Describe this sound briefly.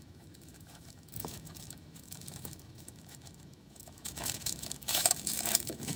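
Hands handling a hard plastic knife holster with nylon webbing straps.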